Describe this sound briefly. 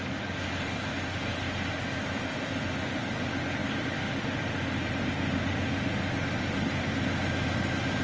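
Norfolk Southern diesel freight locomotive approaching, its engine running steadily along with the rumble of wheels on the rails, growing louder the whole time.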